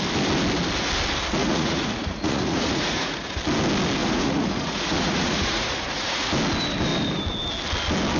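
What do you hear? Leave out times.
Aerial firework shells bursting in rapid succession: overlapping booms and crackle, very loud and without a break.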